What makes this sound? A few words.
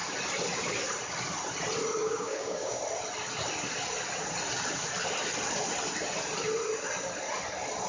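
shower water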